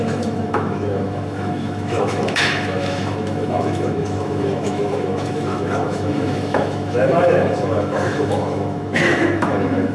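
Darts striking a bristle dartboard: one sharp, loud hit about two and a half seconds in, with a few fainter knocks later.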